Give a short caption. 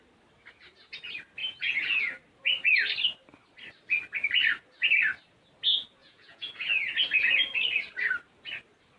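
Red-whiskered bulbuls calling.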